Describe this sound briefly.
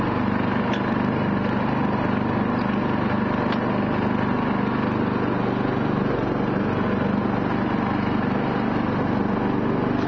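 Murray riding lawn mower engine running steadily while mowing grass.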